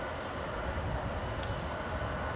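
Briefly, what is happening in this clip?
Steady jet noise from an Airbus A380-861's four Engine Alliance GP7200 turbofans on final approach, an even rumble with a faint steady whine above it.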